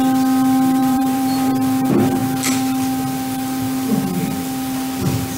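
A brass handbell's tone ringing on faintly and slowly dying away, with a few faint knocks and shuffles about one and a half seconds in and again near the end.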